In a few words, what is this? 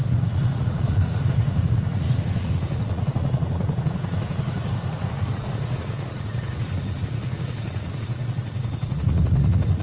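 helicopter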